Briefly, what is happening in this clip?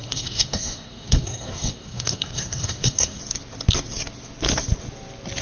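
Baseball trading cards and plastic card sleeves being handled by hand: soft intermittent rustling, sliding and light clicks.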